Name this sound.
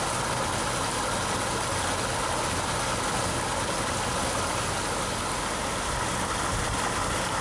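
frog; waterfall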